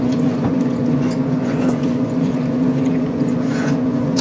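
A steady low hum, with faint clicks and scrapes of cutlery on plates as people eat.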